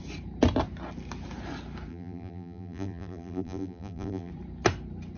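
Hands working cardboard and a glue gun on a tabletop: a sharp tap about half a second in and another near the end, with a few softer clicks between, over a low steady hum.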